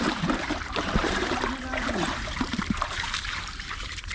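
Pond water splashing and trickling as a fishing net is worked through it, a continuous watery rush with small splashes.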